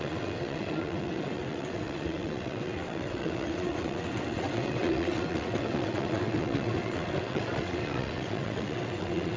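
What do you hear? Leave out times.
Freight cars of a CSX intermodal train, stack cars and trailers on spine flatcars, rolling past close by on steel wheels: a loud, steady rail rumble with a constant hum running through it.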